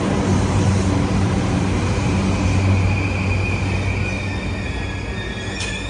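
Electric commuter train running slowly into a station and braking: a steady low motor hum and rolling noise that fade as it slows, with a thin high whine coming in about halfway.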